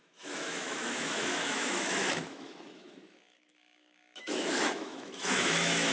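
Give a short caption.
HPI Pro D RC drift car making repeated passes across a smooth hard floor: its electric motor whining and its tyres hissing as they slide, each pass rising and fading away, about five in all with short quiet gaps between.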